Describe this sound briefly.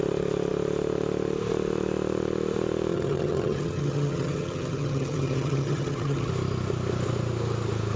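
Motorcycle engine running as the bike rides along.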